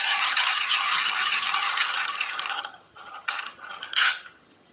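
Ball spinning in a tabletop shot-glass roulette wheel. It rolls round the track with a steady rattle for about three seconds, then clicks a few times as it bounces into a pocket and settles.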